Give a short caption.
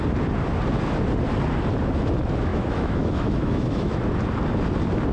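Steady road noise of a car driving along a multi-lane city highway: an even, low tyre-and-engine rumble with wind, unchanging throughout.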